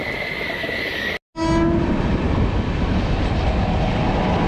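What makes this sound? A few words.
train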